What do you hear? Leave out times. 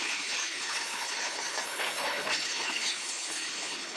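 Freight train cars rolling past: a loud, steady rolling noise with repeated clicks as the steel wheels cross rail joints, and a faint high squeal from the wheels.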